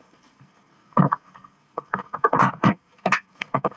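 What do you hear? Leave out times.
A box of trading-card packs being opened by hand: cardboard tearing and foil pack wrappers crinkling and rustling in many short, separate bursts.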